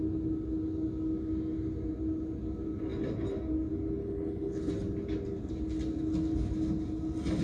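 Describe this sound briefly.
Komatsu tracked excavator running steadily with a constant hum and low rumble while its grapple bucket crunches and drops demolition debris, several clattering crashes.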